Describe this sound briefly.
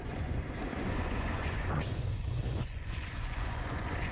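Wind buffeting a GoPro action camera's microphone while moving across open snow behind a kite, a dense rumbling rush with a few brief lulls.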